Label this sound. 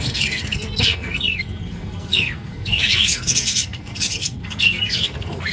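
budgerigar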